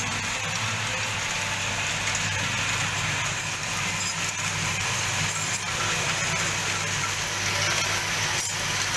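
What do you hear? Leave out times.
Cocoa bean roasting machine running: a steady low hum from its motor-driven drum under a broad hiss.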